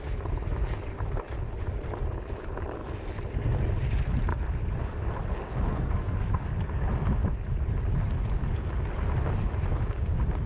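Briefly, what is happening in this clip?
Wind buffeting a helmet-mounted action camera's microphone while riding, over a low rumble from a treaded board tyre rolling on rough dirt and sand, with occasional small knocks from bumps.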